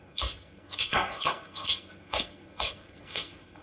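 A utensil knocking against a mixing bowl while stirring milk into flour and shortening for dumpling dough: sharp clicks about twice a second, a few with a dull thud.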